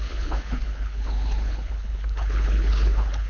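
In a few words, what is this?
footsteps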